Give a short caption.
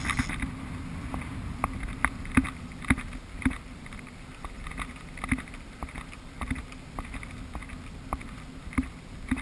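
Small waves slapping and knocking against the hull of a small skiff, a run of irregular sharp knocks and clicks over a low rumble.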